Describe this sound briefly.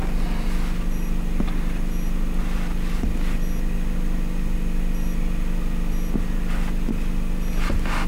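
A steady low mechanical hum, with a few faint taps of a stylus on a scan tool's touchscreen scattered through it.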